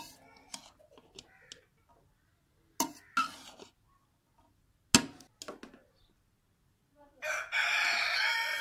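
Metal spatula knocking and scraping against an aluminium cooking pot as cooked rice is stirred and scooped, with a sharp clang about five seconds in. Near the end a rooster crows loudly for about two seconds.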